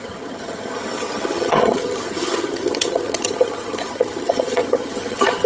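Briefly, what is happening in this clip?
A stick stirring thick adhesive in a clear plastic cup, giving a run of light clicks and taps against the cup.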